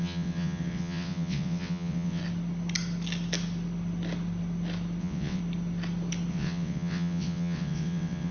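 Crisp snaps and crunches of raw green bell pepper being torn apart by hand and chewed, with two sharper snaps about three seconds in, over a steady low hum.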